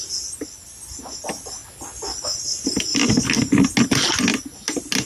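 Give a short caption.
Insects chirping steadily.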